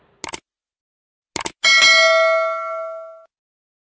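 Two short clicks, then a single bell-like ding about two seconds in that rings with several clear tones and fades out over about a second and a half.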